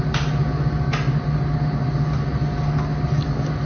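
Steady low room hum, with two faint sharp clicks a little under a second apart near the start as a blade cuts and handles vinyl wrap on a plastic console trim piece.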